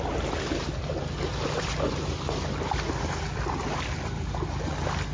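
Feet wading through shallow muddy floodwater, sloshing and splashing with each step, over a steady low rumble.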